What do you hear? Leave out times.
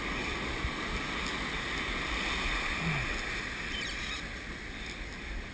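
Surf washing in and out around the feet.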